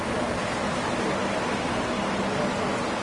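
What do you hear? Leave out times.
Steady rushing background noise with a low hum under it, the running sound of a large indoor model railroad hall.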